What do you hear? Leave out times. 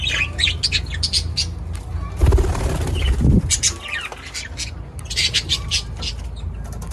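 A flock of budgerigars chattering and chirping in short bursts, with wingbeats as birds fly about. Several low rumbling swells come and go.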